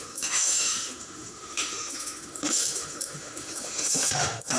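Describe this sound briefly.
A metal spoon scraping and clinking against a steel bowl and a metal cooking pot as cooked vegetable masala is spooned out over rice, in a few separate scrapes and knocks.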